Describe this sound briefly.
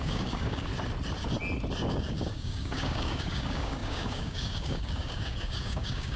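Downhill mountain bike ridden fast down a trail: wind rushes over the microphone along with a continuous rumble, and three short high squeaks cut through.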